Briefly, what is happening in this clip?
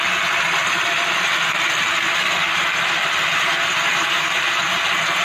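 Ground-meat burger patties sizzling steadily in oil in a frying pan.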